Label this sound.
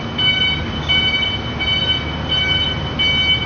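forklift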